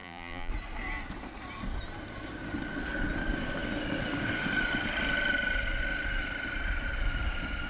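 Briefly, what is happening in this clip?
12-volt electric ride-on toys, a kids' ATV and a toy car, driving along a concrete sidewalk.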